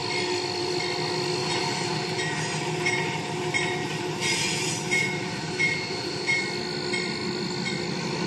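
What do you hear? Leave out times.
Toy LEGO train's electric motor whirring with a steady high whine as the locomotive runs along plastic track, slowly growing louder as it approaches.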